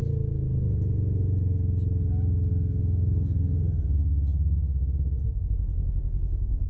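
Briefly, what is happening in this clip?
Side-by-side UTV engine heard from inside the cab.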